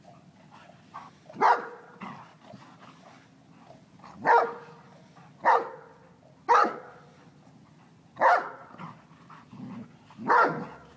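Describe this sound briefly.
Dog barking repeatedly at another dog lying on its back while the group mobs it: about two dozen short, sharp barks, some single and some in quick pairs.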